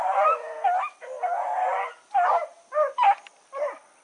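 Rabbit dogs baying on a rabbit's trail: long overlapping howling calls for about two seconds, then a string of shorter separate barks that stops near the end.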